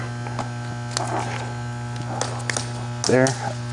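Steady electrical hum, with a few light clicks of metal fittings as a push rod is coupled onto the air feed line of a pipe-lining packer.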